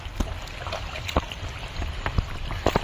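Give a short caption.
Wet mud squelching and splattering in a series of short irregular splats as hands and knees work through soft pond mud.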